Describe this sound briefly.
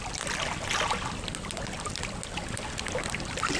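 Wood fire burning: burning logs give irregular sharp crackles and pops over a steady soft rush of flame.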